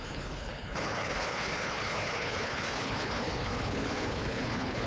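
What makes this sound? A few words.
bus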